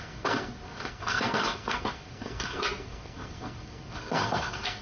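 Packaging of a Funko Pop figure being handled as the figure is taken out of its box: short crinkles and knocks of cardboard and plastic, several times.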